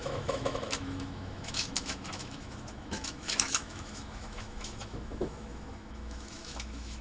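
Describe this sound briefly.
Scissors snipping through paper in short, irregular cuts.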